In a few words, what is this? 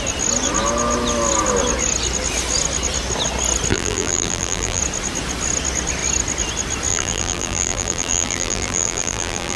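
cow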